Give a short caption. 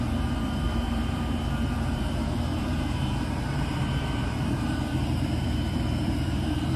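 A steady low hum, like a machine running without a break, with a faint high whine above it.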